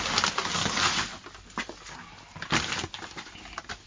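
Gritty rustling and crunching of bonsai substrate being scooped and handled, in a long stretch over the first second or so, then in short bursts.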